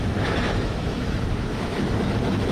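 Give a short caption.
Surf breaking and washing over rocks, with wind buffeting the microphone.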